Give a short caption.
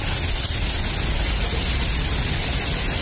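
Steady, loud rushing noise with a low rumble underneath and a hiss on top, unchanging throughout.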